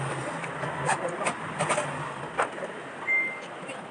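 A motor vehicle's engine running with a low steady hum, with several sharp clicks and knocks and a short high beep about three seconds in.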